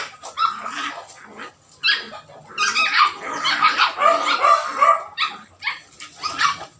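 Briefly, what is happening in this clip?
Two puppies play-fighting, with many short yips and barks in quick runs and a few brief pauses between them.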